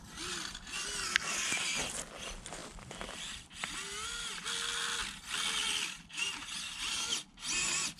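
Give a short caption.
Orlandoo 1/32 Toyota Tundra micro RC crawler's small brushed motor and gearbox whining in short bursts, the pitch rising and falling as the throttle is worked, with brief pauses between.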